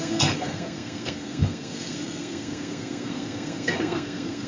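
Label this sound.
cooking utensil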